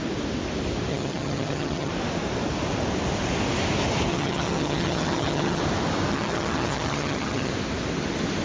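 Ocean surf breaking and washing up a sandy beach in a steady rushing wash, swelling a little as a wave crashes about halfway through.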